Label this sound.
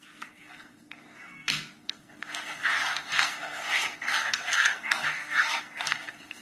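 cat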